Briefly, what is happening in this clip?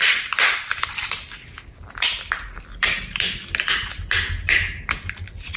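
Small plastic containers of craft beads and sprinkles being handled: a string of sharp plastic clicks from lids snapping open and shut, with short rattles of beads and sprinkles shaken out onto slime.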